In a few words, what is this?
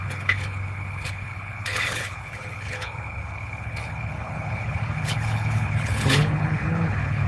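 shovel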